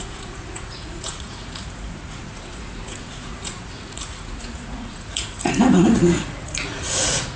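Close-miked eating: faint clicks and crackles as fried chicken is picked apart by hand and chewed. About five and a half seconds in there are louder wet mouth sounds, then a short hiss.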